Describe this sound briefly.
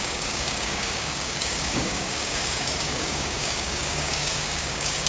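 Stick-welding arc crackling and sizzling steadily as the electrode burns along an upright steel plate.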